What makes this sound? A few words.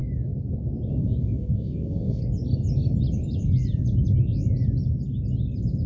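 thunder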